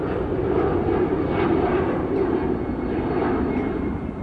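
Jet engines of an Airbus A320-family airliner climbing out after take-off: a steady rumbling roar that fades slightly toward the end.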